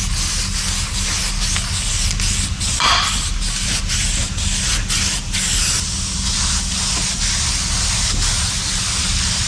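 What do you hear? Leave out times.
Aerosol spray-paint cans hissing in repeated bursts.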